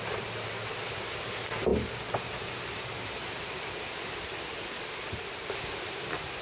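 Steady outdoor hiss with one loud thump about one and a half seconds in, followed half a second later by a lighter knock, and a few faint ticks later on.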